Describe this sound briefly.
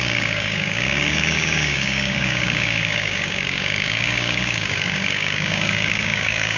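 A competition pulling tractor's engine at full load, dragging a weight-transfer sled.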